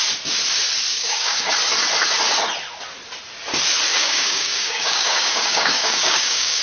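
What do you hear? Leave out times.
Airless spray gun spraying sealer onto a ceiling.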